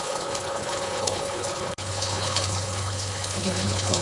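Sliced ivy gourd frying in a lidded pan: a faint crackling sizzle over a steady hum, broken by a brief dropout about halfway through. A voice starts faintly near the end.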